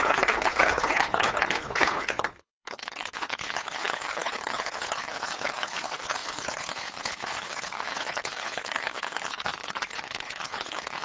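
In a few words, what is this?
crackling noise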